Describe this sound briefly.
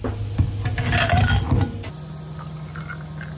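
A footed drinking glass clinking on a stainless-steel kitchen counter while milk is poured into it from a carton.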